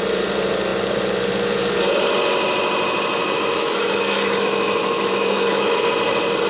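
Belt grinder running with a steady motor hum, steel being ground against the belt from about one and a half seconds in and adding a dense, harsh grinding noise. A taper is being ground onto the end of a steel piece to prepare it for MIG welding.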